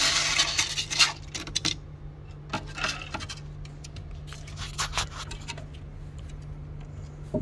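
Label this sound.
kitten scratching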